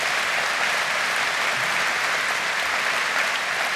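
Large seated audience applauding steadily: many hands clapping at once in an even, sustained patter.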